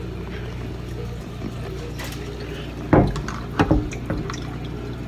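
Aquarium water trickling and dripping over a steady low hum, with one sharp knock about three seconds in followed by a couple of lighter knocks.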